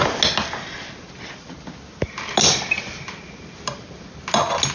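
Glass jar of pickled radishes being handled as slices are taken out: a few light clicks and clinks, one sharp clink about halfway through with a brief ring after it, and a few more taps near the end.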